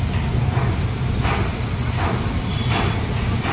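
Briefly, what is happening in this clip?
Steady low rumble of a passenger train running across a steel truss rail bridge.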